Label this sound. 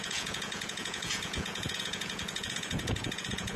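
car engine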